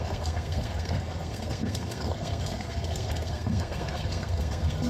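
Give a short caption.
Chicken sinigang broth simmering in a wok while it is stirred with two wooden spatulas, with a few soft knocks of wood against the pan.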